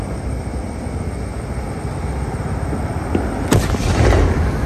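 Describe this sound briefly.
Sky-shot aerial fireworks going off.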